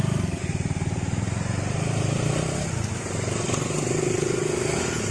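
Motorcycle engines running close by as a group of bikes sets off, a loud, rapid engine beat. About halfway through, a steadier, higher hum joins in.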